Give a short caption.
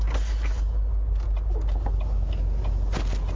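Semi-truck diesel engine running at low speed, heard from inside the cab as a steady low rumble.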